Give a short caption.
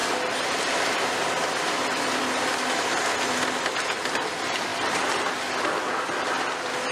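Cat 390F demolition excavator working: its Cat C18 diesel engine and hydraulics running under load while the demolition shear crushes and tears concrete, with steady crackling and crunching of breaking concrete and falling debris.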